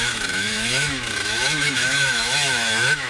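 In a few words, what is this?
dirt bike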